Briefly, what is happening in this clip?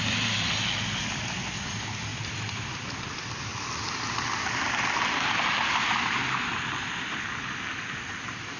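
Twin-engine turboprop airliner's engines and propellers running at high power for takeoff.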